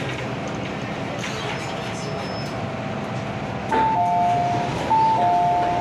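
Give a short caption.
MTR Kwun Tong line M-Train running with a steady rumble inside the car.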